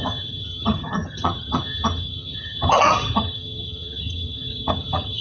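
Native Kerala chickens (nadan kozhi) in a wire-mesh cage clucking in short quick runs. About two and a half seconds in comes one much louder, sudden burst.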